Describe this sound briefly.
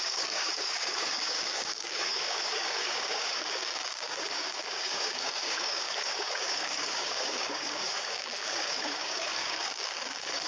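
Shallow stream running over river stones, a continuous steady flow with a high-pitched hiss over it.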